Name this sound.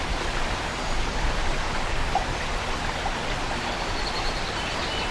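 river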